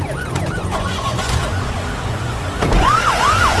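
Emergency vehicle siren wailing in quick rising-and-falling yelps, about three a second, over a low engine rumble. It fades in the middle, a single thump sounds near the end, and then the siren comes back louder.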